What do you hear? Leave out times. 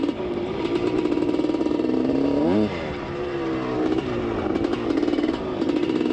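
A 1979 Yamaha IT 250 dirt bike's two-stroke single-cylinder engine being ridden, its pitch rising and falling again and again as the throttle opens and closes, with several sharp revs.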